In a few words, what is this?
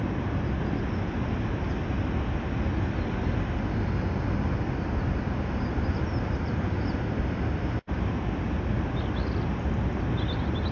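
ambient noise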